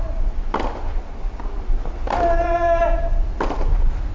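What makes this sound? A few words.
voice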